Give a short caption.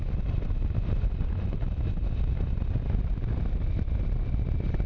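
A motorcycle on the move: steady wind rush and engine noise, with a faint high whine that falls and rises in pitch as the engine slows and picks up.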